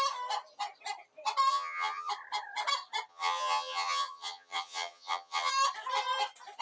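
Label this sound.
chicken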